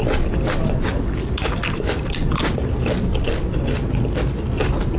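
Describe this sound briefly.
Close-miked eating sounds: a person biting and chewing food, with frequent irregular crisp crunches.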